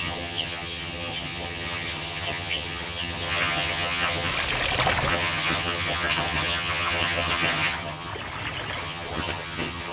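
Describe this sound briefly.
Water trickling and pouring, in several stretches that start and stop abruptly, with a few light clicks and a knock.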